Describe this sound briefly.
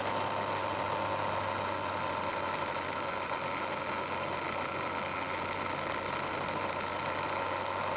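Vehicle driving along a gravel road: a steady engine hum with tyre noise from the gravel.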